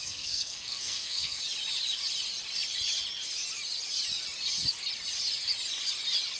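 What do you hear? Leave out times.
A large colony of metallic starlings calling from their nesting tree: a dense, high-pitched, nonstop chatter of many overlapping calls.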